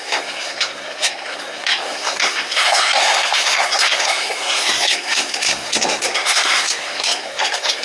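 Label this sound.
water splashing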